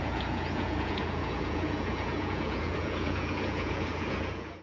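Tractor-driven threshing machine running steadily: the tractor engine's low hum under the steady rushing whir of the thresher. The sound cuts off suddenly near the end.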